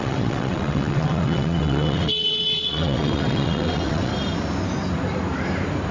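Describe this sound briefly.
Indistinct voices over a steady low rumble.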